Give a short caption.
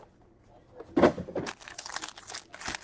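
Plastic wrapping on a hockey card blaster box and its packs being torn open and crinkled by hand.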